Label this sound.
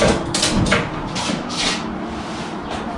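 tie-down strap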